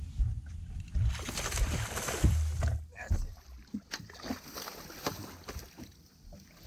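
Wind rumbling on the microphone aboard a bass boat, with scattered knocks and bumps on the deck. A louder rushing noise comes about a second in and lasts a second or so.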